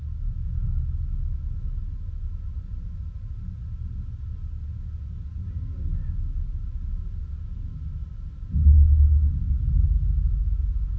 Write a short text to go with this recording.
contact microphone on a piece of armature found on the top of the mountain